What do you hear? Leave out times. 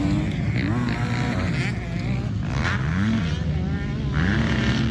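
Several motocross dirt bikes racing around a dirt track, their engines revving up and dropping back in pitch again and again as they accelerate, shift and pass, often more than one bike heard at once.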